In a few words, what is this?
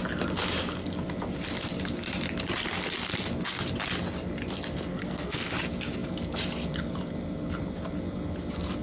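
paper wrapper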